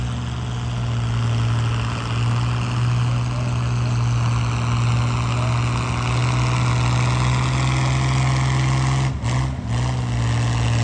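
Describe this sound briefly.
Antique tractor engine running hard under full load while pulling a weighted sled.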